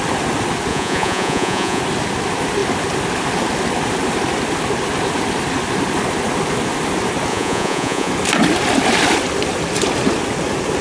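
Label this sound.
stream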